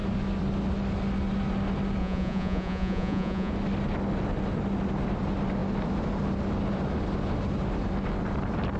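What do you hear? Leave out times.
Wind buffeting the microphone and water rushing past a rigid inflatable speedboat running at speed.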